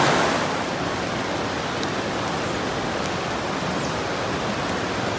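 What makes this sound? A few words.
river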